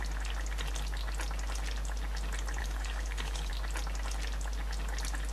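Vegetables with coconut cream sizzling and bubbling in a frying pan: a steady fine crackle, with a low steady hum underneath.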